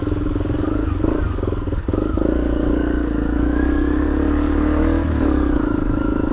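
Honda CRF250L's single-cylinder four-stroke engine running through a Delkevic full-system aftermarket exhaust, ridden at low revs on a dirt trail. The note dips briefly about two seconds in, rises slowly for a few seconds as the throttle opens, then eases back near the end.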